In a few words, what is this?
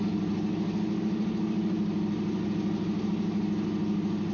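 car engine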